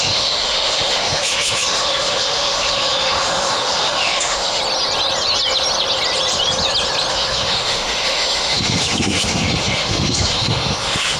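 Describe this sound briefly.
Small birds chirping and twittering steadily in a dense chorus.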